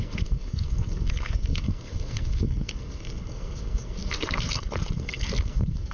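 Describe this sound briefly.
Shallow seawater sloshing and splashing as a bare hand digs through the wet sandy bottom for clams, with irregular surges of splashing over a low rumble.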